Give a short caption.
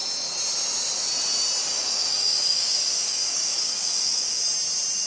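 Green Mamba jet car's turbine engine spooling up: a loud steady rushing whine with several high tones slowly rising in pitch as the pressures build.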